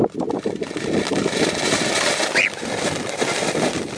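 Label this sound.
firework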